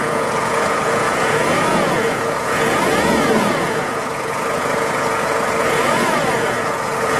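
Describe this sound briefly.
Toyota 5L four-cylinder diesel idling under the open bonnet of a Hilux. In time with the engine there is a rattly, bearing-like noise and a whizzy whine that don't sound correct. The timing belt and water pump have already been replaced, so they are not the cause.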